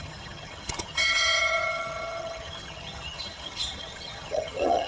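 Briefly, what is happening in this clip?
Zebra doves and spotted doves calling back and forth.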